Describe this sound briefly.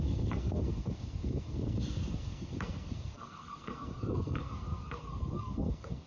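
A basketball bouncing again and again on a hard outdoor court as it is dribbled and shot at a hoop: many sharp thuds, sometimes in quick runs, over a rumbling background noise.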